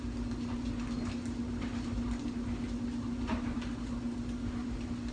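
A steady low hum, with a few faint clicks and knocks of kitchen work, one slightly clearer about three seconds in.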